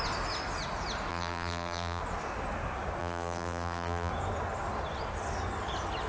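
Birds singing: a run of quick, high, downward-sweeping notes right at the start, then scattered chirps, over a steady low rumble and hum of background noise. Near the end the sound breaks off briefly and the background comes back louder.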